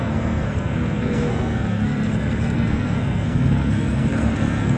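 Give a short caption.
Off-road vehicle's engine running.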